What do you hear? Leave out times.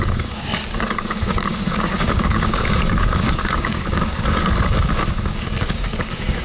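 Scott mountain bike rolling over a rough grassy trail, heard from a frame-mounted camera: a continuous low rumble of tyres and air over the microphone.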